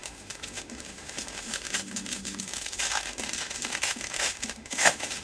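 Clear plastic wrapper of a 2021 Absolute Baseball card pack being torn open and crinkled by hand, with the loudest crackle about five seconds in.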